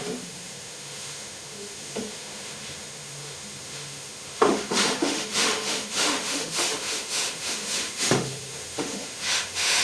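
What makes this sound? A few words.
scraping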